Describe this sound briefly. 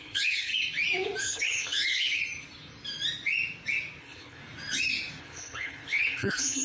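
Cockatiels chirping: short, sharp calls repeated in quick runs with brief pauses.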